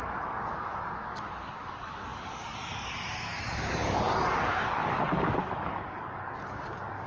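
Road traffic: car tyres and engines on asphalt, swelling as a vehicle passes close by about three and a half to four and a half seconds in, then easing back to a steady background hum.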